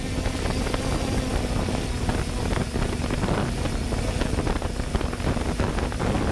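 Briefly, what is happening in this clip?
Camera drone's propellers and motors whirring with a steady hum, with wind buffeting the microphone.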